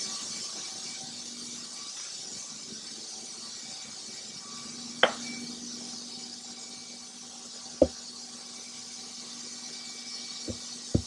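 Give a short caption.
Hyundai-Kia SKT21LMS dual-spindle CNC lathe running a bar-fed aluminium turning job: a steady high hiss over a faint low hum.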